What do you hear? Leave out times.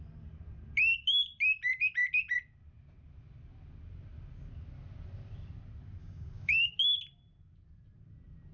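Orange-headed thrush singing.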